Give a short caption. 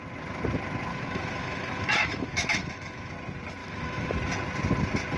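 DD950B hydraulic pile driver's engine running with hydraulics working and occasional knocks as a steel crash-barrier post is set under the hammer.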